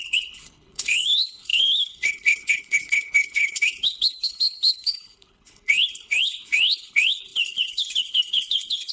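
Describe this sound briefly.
A 120-year-old mechanical singing-bird movement running: its bellows-blown whistle imitates birdsong in fast trills of repeated chirps and rising and falling glides. The phrases are broken by short pauses.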